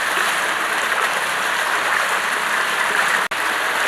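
Steady rushing and splashing of water in a fish-rearing pond. It cuts out for an instant about three and a half seconds in.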